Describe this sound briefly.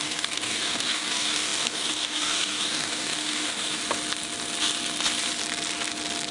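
Rice, ground meat and kimchi sizzling as they are stir-fried in a frying pan, with a faint steady hum beneath.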